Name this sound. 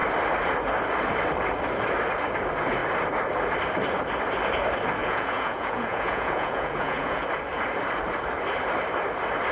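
audience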